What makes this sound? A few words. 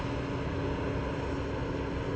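excavator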